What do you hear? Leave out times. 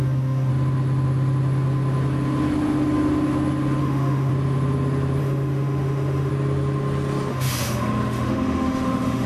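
Semi truck's CAT 3408 V8 diesel running steadily under way, a loud, even drone.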